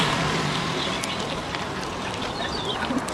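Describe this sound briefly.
Outdoor ambience.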